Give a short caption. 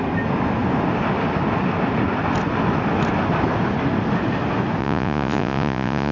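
Long freight train hauled by a three-section locomotive rolling along the line, a steady rumble of wheels on rails heard from high above.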